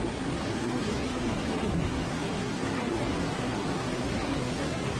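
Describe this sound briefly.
Strong, gusty wind rushing through bare treetops and buffeting the microphone: a steady noise heavy in low rumble.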